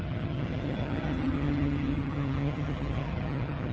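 Steady road-traffic noise, with one engine's hum sliding slightly lower in pitch through the middle as a vehicle goes past.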